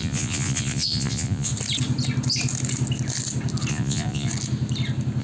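An engine running steadily with a fast, even low throb, while birds chirp and squawk in short calls over it.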